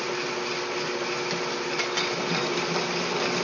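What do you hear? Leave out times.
Drill press running with a step drill in the chuck while the back sides of stepped lightening holes in a sheet-metal rib are deburred against it: a steady motor whir with a hum.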